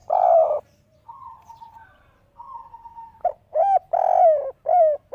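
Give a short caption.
Spotted dove (tekukur), a 'kuk 3' singer, cooing.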